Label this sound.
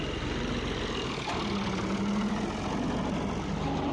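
tractor engine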